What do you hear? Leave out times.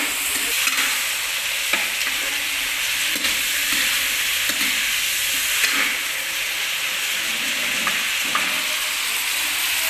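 Pork pieces sizzling in a hot electric wok while a metal spatula stirs and scrapes them around the pan.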